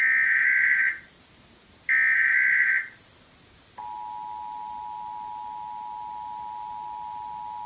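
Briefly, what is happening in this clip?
Emergency Alert System test broadcast from a television.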